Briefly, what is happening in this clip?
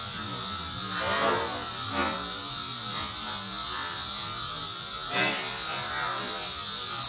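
Honeybees buzzing around an open hive frame, several bees passing close with brief sweeping rises and falls in pitch, over a steady high hiss.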